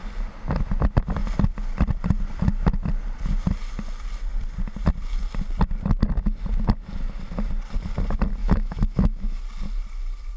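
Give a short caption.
Wind buffeting a helmet camera's microphone, with skis scraping and chattering over groomed snow at speed.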